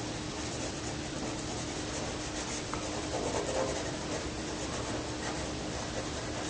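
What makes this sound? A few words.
pencil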